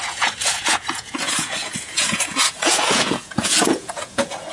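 Packaging being handled: a plastic bag rustling, and cardboard and a polystyrene foam packing piece scraping and creaking as the foam top is lifted off the boxed 3D printer, with a sharp knock a little before four seconds in.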